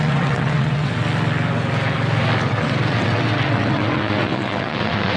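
Helicopter flying overhead: a steady, rapid beating of the rotor blades over a low engine hum.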